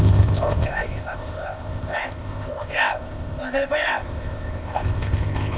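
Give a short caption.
V8 engine of a Jeep Wrangler YJ running at low revs as it crawls over rock, swelling and dipping with the throttle, with people talking over it.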